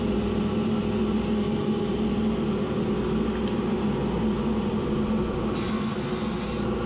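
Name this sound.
table saw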